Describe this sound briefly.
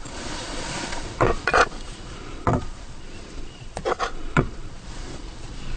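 Metal spoon clinking against a steel pan and a stainless steel cup as hot soup is spooned out: about eight light, sharp clinks spread unevenly.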